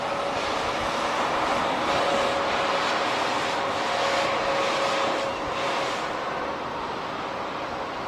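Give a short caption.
Single-decker bus driving round a roundabout, its engine and drivetrain giving a steady whine over tyre and road noise.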